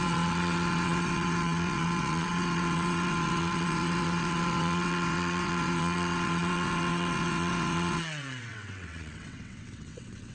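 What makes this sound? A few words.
brushcutter engine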